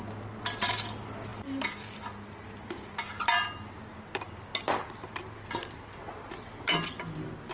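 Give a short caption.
Iron tongs clinking and scraping against a metal pan and a samovar while charcoal is fed into the samovar's chimney.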